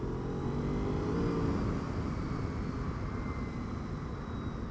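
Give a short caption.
Motorcycle engine accelerating and revving: the pitch climbs in repeated runs through the gears.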